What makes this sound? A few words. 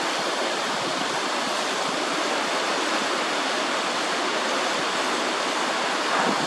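background noise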